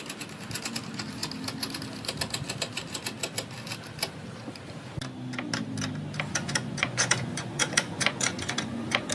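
Quick, irregular metallic clicking of a nut being run onto a steel bolt and tightened with an open-end spanner, the spanner clicking against the nut at each reset, with a short lull about halfway through.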